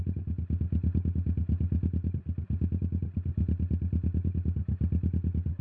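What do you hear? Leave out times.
Kawasaki Ninja 650 parallel-twin engine through a Delkevic 8-inch Mini Carbon full exhaust with the baffle removed.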